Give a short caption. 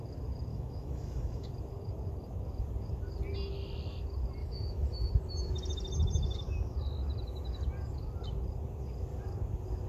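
Natural outdoor ambience.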